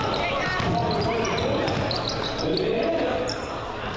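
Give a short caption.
Basketball dribbled and bouncing on a hardwood gym floor during a youth game, under a steady din of crowd and players' voices echoing in the hall.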